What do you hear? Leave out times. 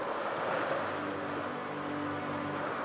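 Ocean surf washing in and easing off in slow swells, with soft, steady low tones held underneath.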